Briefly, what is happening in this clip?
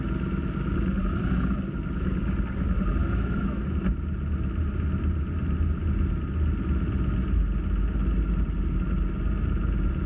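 Motorcycle engine heard from the rider's seat, with heavy wind rumble on the microphone.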